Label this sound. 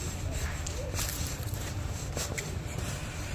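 footsteps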